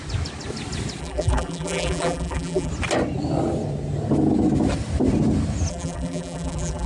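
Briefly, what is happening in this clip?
A few sharp clicks and knocks from a pickup truck's hood being unlatched and lifted, over a low steady rumble.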